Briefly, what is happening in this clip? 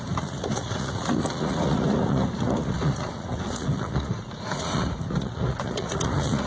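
A vehicle creeping over a rough dirt track, heard from inside the cab: an uneven low rumble that swells and fades, with many knocks, crunches and rattles.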